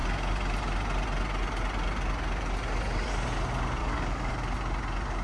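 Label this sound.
fire engine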